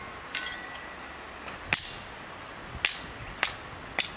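Hammer blows driving a stick of firewood down onto the wedge of a cast-iron Kindling Cracker, splitting it into kindling: six sharp knocks, the first two with a short metallic ring.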